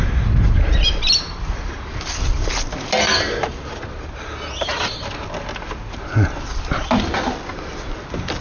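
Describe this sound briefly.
Hands handling scrap items and hand tools in a pile of junk: scattered sharp clicks and knocks.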